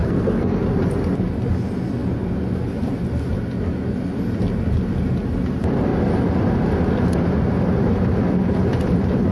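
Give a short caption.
A moving car's road and engine noise heard inside the cabin, a steady rumble.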